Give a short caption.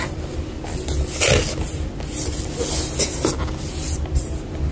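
Fingers handling and turning a cardboard cake box, faint rubbing and rustling on the card.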